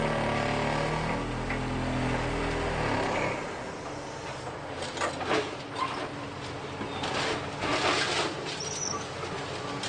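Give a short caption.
Liebherr 946 excavator's diesel engine running hard, its note rising and falling with the load.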